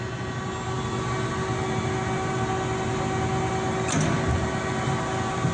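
Steady hum with faint whining tones from a powered Fanuc M710iC/50 industrial robot and its controller, with one sharp click about three and a half seconds in and a few fainter clicks near the end.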